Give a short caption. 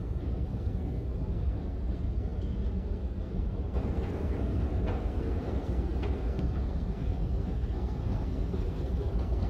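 A long subway-station escalator running.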